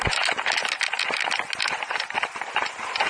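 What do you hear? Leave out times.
Skis running over hard snow: a steady scraping.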